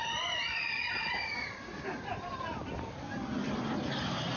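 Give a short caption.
Mine-train roller coaster running on its track.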